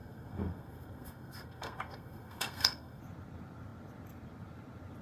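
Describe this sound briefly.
Small black plastic FischerTechnik gears being handled and set down on a wooden desk: a few faint, short plastic clicks and taps over quiet room tone.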